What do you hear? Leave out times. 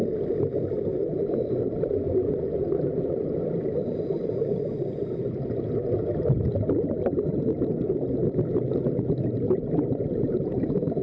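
Scuba divers breathing through regulators, heard underwater: a steady low bubbling rumble of exhaled air bubbles, with scattered faint clicks.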